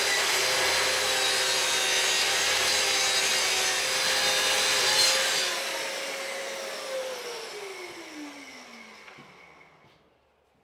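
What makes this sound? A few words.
track saw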